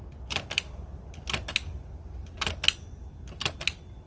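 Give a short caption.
Merritt index typewriter printing characters one at a time.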